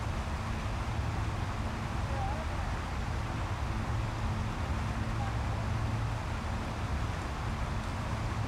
map is older so there's still no funicular to the top of Snezka mountain
Pec pod Sněžkou, Czechia, 15 August 2017